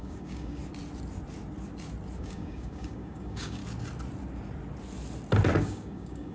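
Light rubbing and scratching sounds of small objects being handled, with one louder thump about five and a half seconds in.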